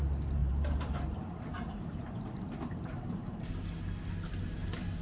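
Crepe stand kitchen sounds: a steady low machine hum with light handling noises as whipped cream is squeezed from a large bag. A single sharp knock comes near the end.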